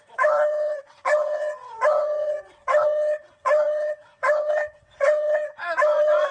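Beagle baying in excited greeting: a quick run of about nine short howls, each held on one pitch, with brief breaths between.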